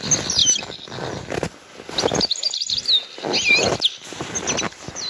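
Small finches chirping repeatedly with short, high, curving calls, the notes of a winter flock feeding in a sunflower field. Under them, footsteps crunch in deep snow about twice a second, and these are the loudest sounds.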